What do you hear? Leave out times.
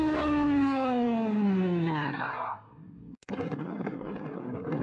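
A Lamborghini's engine at high revs.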